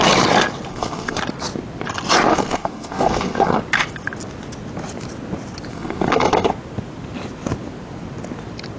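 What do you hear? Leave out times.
Cardboard box and plastic packaging being handled as a toy train is taken out: scattered clicks and knocks, with bursts of rustling and scraping.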